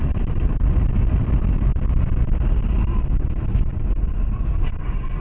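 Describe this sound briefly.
Steady low road and engine rumble of a car driving at highway speed, heard from inside the cabin.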